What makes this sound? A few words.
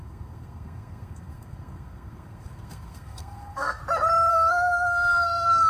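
rooster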